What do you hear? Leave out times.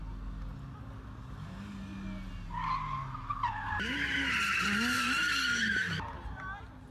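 Toyota AE86 Corolla drifting.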